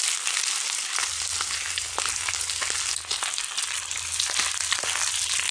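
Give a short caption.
Food frying in a pan, a steady sizzle with many small crackles and pops.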